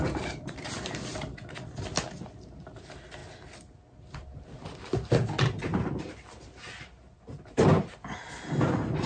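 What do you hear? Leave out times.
Handling noise from a canvas on a round plastic turntable being worked and turned by gloved hands.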